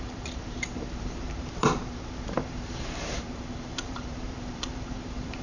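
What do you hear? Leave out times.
Small, sharp clicks of metal watchmaking tools against the parts of a Seiko 6309 automatic movement in its holder: scattered faint ticks.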